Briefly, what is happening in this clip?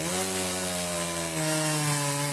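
Husqvarna 345 chainsaw, a 45 cc two-stroke, revving up and running at full throttle as it cuts through a log round, its pitch sagging and recovering as the chain bites into the wood.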